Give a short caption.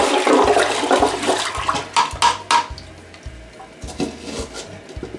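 Toilet flushing.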